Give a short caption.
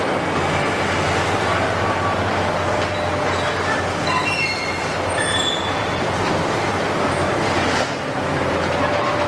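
Hitachi demolition excavators wrecking a building: a steady diesel engine drone with the crunch of breaking masonry.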